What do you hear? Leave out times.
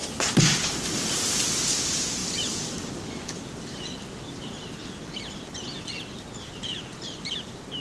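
Aftermath of a grenade disposal detonation.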